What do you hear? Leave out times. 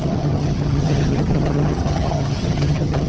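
Heavy wind buffeting the microphone of a camera on a sailing catamaran, over the rush of the hulls through the water and splashing spray, with scattered short sharp slaps and clicks.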